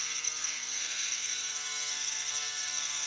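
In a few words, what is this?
mini drill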